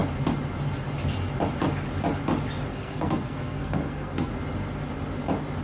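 A plastic ladle stirring thick soup in a metal pot, knocking against the pan's sides and bottom in irregular clicks with wet sloshing, as the soup is stirred continuously while beaten egg whites go in. A low steady hum runs underneath, and the sound cuts out briefly near the end.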